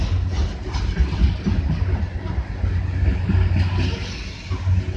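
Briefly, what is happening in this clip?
Loaded coal hopper cars rolling past close by: a steady low rumble of steel wheels on rail, with rapid clickety-clack as the wheels pass.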